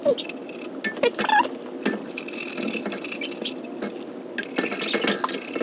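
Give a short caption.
Fresh ginger root grated on a flat handheld metal grater held inside a stainless steel saucepan. Scattered clinks and taps of the grater against the pan come first.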